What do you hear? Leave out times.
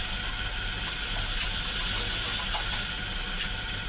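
Kity bandsaw's upper wheel turned slowly by hand, the narrow blade running over the wheels with a few faint ticks, while the blade is tracked just over the edge of the wheels. A steady low hum runs underneath.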